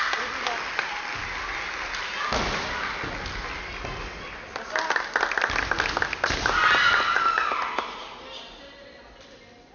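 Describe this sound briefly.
Kendo bout: fencers' kiai shouts, clattering bamboo shinai and stamping footwork on a wooden floor, in two flurries.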